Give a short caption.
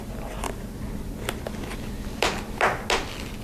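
Press-stud snaps on a Shoei helmet's cheek pad clicking as the pad is worked by hand, with light fabric handling: a few faint clicks.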